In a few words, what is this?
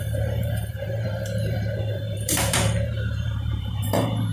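tool clicks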